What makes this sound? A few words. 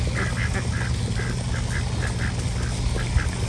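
duck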